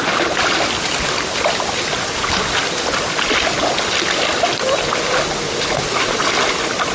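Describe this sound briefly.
Open river water flowing and lapping: a steady rush with many small, irregular splashes and trickles.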